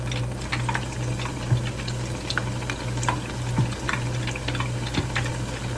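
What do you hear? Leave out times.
Battered squash blossoms deep-frying in hot oil in a saucepan: a steady sizzle with scattered pops and crackles, over a steady low hum.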